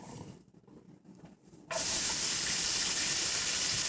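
Bacon, ham and onions frying in a pan: a steady sizzling hiss that starts suddenly about two seconds in.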